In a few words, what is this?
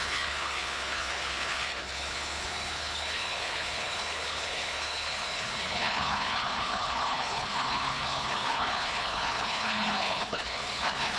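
polisher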